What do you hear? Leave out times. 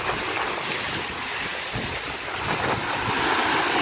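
Choppy sea waves breaking and washing over a low concrete seawall and rocks, a steady rushing surf with wind buffeting the microphone.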